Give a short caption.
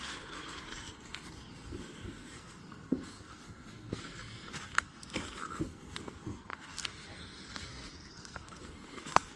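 Soft footsteps on a wood-chip garden path, with scattered light clicks and knocks.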